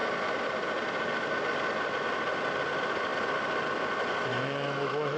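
Lodge and Shipley manual metal lathe running, its spindle turning a hex bar in the three-jaw chuck with a steady mechanical whine.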